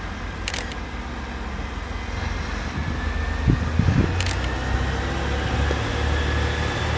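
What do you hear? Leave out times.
KiHa E130 series diesel railcar pulling away from a station.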